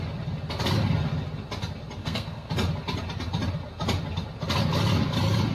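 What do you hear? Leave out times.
Custom chopper motorcycle's engine running as the bike is ridden slowly up onto a trailer.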